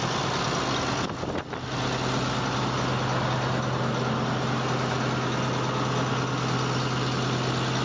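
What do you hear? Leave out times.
John Deere 8640 tractor's 6619 six-cylinder diesel engine running steadily.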